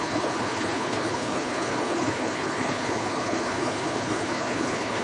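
Kitchen extractor fan running with a steady, unchanging whoosh.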